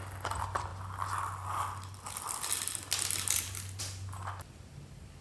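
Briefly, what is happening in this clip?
Fingers rustling and crackling through loose polystyrene foam beads and plastic slime toppings in a glass tray, in irregular bursts, over a faint low hum.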